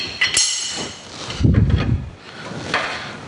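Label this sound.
wrench on metal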